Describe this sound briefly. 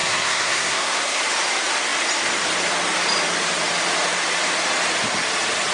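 Automatic car wash gantry spraying the car.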